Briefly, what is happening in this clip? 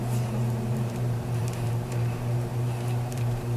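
Makeup sponge dabbing concealer onto the face: soft, repeated patting, heard over a steady low hum.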